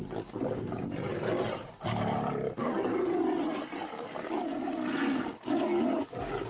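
Two tigers fighting, roaring over and over in a run of loud calls up to about a second long, with short breaks between them.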